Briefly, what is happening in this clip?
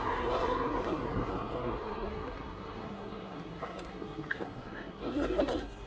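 Wind rushing over the microphone and tyre noise from an electric scooter rolling over asphalt, fading as the scooter slows down.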